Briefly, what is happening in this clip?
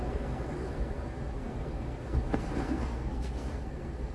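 Road noise heard from inside a moving car at speed: a steady low rumble of tyres and engine, with a few dull thumps.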